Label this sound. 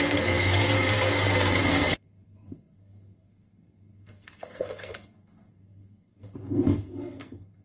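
blender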